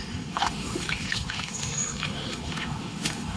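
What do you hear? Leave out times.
A hand stirring and pressing in a shallow hole of soapy, foamy water in mud: small wet sloshes and squelches with many quick crackling clicks.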